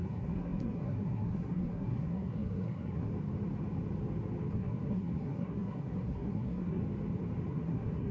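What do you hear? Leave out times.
Boeing 737 MAX 8 taxiing, heard from inside the cabin: a steady rumble and hum from its CFM LEAP-1B engines at taxi power and the rolling wheels. Two short tones.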